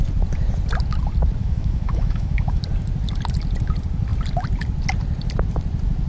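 A hooked fish splashing and thrashing at the surface of shallow water as it is drawn in on the line, with scattered small splashes and clicks over a steady low rumble.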